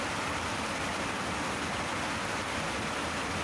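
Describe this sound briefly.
Creek water rushing over rocks in a steady wash.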